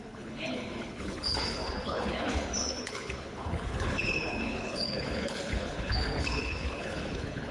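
Badminton doubles rally on a wooden sports-hall court: several sharp racket strikes on the shuttlecock, short high-pitched shoe squeaks on the floor, and thuds of footsteps.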